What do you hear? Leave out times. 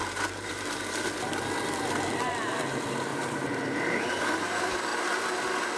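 Blendtec Total Blender Classic running its Ice Crush cycle, its motor crushing ice with strawberries and liquid into a frozen daiquiri.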